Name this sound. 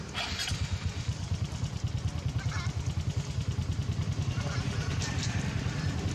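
engine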